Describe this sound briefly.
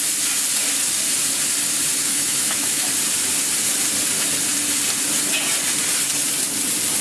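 Chopped green vegetables sizzling steadily in a wok as they are stir-fried with a metal spatula.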